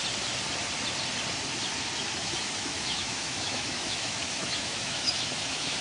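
Steady rush of moving pond water, with faint high chirps of small birds scattered through it.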